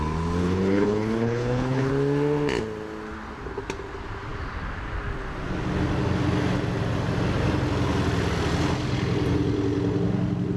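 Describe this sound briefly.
Volkswagen Golf 7 R's turbocharged four-cylinder engine accelerating hard.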